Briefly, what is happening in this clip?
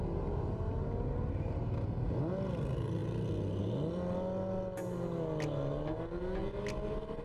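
Several motorcycle engines accelerating hard through the gears, their pitch climbing again and again and overlapping.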